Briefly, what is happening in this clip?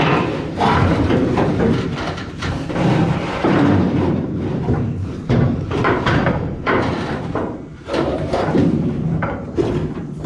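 A series of irregular metal clunks and thuds as a replacement sheet-metal floor panel is shoved and knocked into place in a squarebody truck cab, with no steady rhythm.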